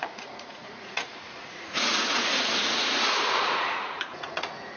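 Light clicks and clinks of hand tools on metal parts in an engine bay, broken by a loud rushing hiss that starts suddenly about two seconds in and fades out after about two seconds.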